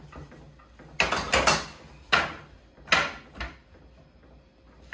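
A metal baking sheet clattering and knocking as it is set down and shifted on a tiled countertop. There is a quick cluster of sharp knocks about a second in, then single knocks at about two, three and three-and-a-half seconds, and one more near the end.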